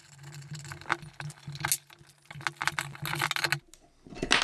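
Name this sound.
gear shifter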